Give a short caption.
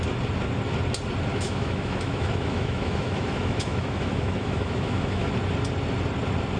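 GE-A class diesel-electric locomotive idling steadily while standing, a constant low engine rumble with a thin steady whine over it and occasional faint sharp ticks.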